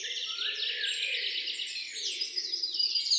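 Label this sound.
chalk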